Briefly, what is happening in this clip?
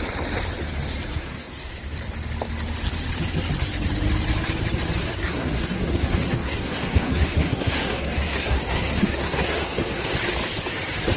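Porsche Cayenne S driving along a muddy track.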